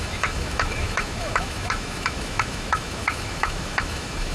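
Steady, even hand clapping, about three sharp claps a second, stopping near the end.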